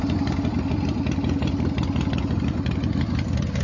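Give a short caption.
S&S 117 cubic-inch V-twin of a Big Dog Ridgeback chopper idling cold with the choke on, through open chrome exhaust pipes.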